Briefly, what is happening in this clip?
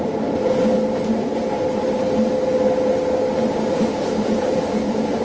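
Appenzeller Bahnen metre-gauge electric train running steadily along the line, heard from the driver's cab.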